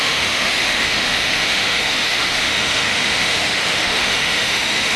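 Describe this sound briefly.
Homemade band sawmill running, its band blade sawing lengthwise through a mahogany log with a steady, loud mechanical noise.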